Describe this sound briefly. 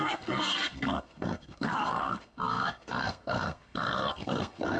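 Wild boar calling.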